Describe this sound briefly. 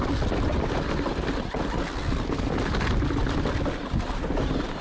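Mountain bike rolling fast over rocky, gravelly singletrack: a steady rush of tyre and trail noise with frequent short knocks and rattles as the wheels hit rocks.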